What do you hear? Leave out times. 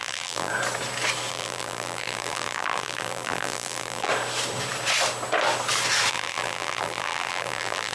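A sheet of A4 paper being folded and creased by hand: irregular rustling and crinkling as the paper is bent, pressed and smoothed flat, with a few louder rustles.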